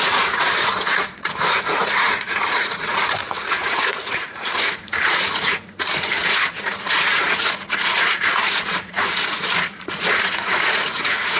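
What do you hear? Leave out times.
Irregular crunching and scraping as Chex cereal coated in melted chocolate is stirred in a large bowl with a spatula, mixed with crinkling of a plastic zip-top bag.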